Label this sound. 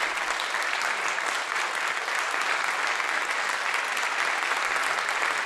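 applause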